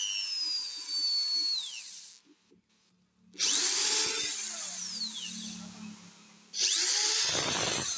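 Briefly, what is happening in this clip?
Cordless drill-driver backing screws out of a sheet-metal casing, in three runs.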